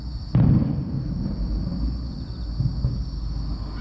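A single distant firework shell bursting about half a second in: a sharp boom with a low rumbling tail. Two fainter thuds follow around three seconds in. A steady high chirring of insects runs underneath.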